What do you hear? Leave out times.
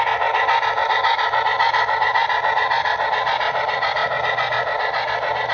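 HO-scale model of a RENFE 141 'Mikado' steam locomotive with a sound decoder, running past with its train. Steady steam-locomotive sound mixed with the running noise of the model wheels on the rails, with a thin steady high whine.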